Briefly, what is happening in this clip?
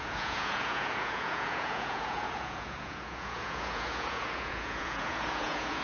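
Road traffic.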